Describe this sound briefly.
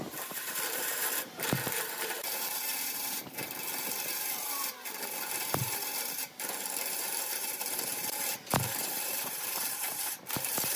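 A turning tool cutting a spinning wood blank on a wood lathe: a steady rough scraping of the tool shaving the wood, broken by frequent irregular sharp clicks and knocks.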